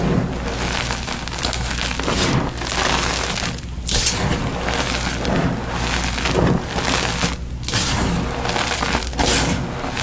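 Dyed NEXO gym chalk being crushed and crumbled, a run of crunches with a dry powdery crackle, roughly one a second.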